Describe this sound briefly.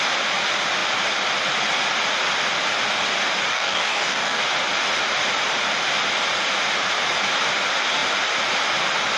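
Heavy rain falling on a sheet-metal roof, a dense steady hiss.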